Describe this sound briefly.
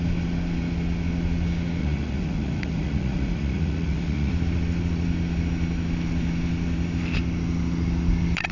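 Turboprop airliner's engines and propellers heard inside the cabin during descent: a steady drone of several low tones over a rumble.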